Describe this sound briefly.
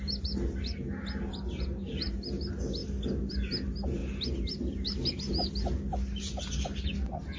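Brooding hen clucking in a fast, low, continuous series while her newly hatched chicks peep in short high chirps, over a steady low hum.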